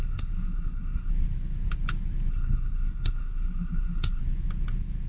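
Audi S5's engine idling with a steady low rumble, with several sharp, light clicks scattered irregularly over it.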